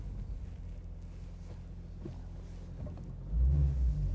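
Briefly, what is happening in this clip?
Shelby GT350's 5.2-litre flat-plane-crank V8 heard from inside the cabin while driving.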